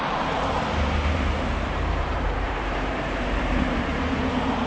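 Road traffic passing on a nearby street: a steady rushing hiss over a low rumble.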